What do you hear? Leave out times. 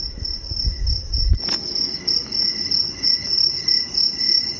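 Crickets chirping in a steady, rapidly pulsing chorus.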